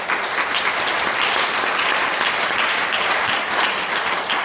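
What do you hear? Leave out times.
An audience applauding.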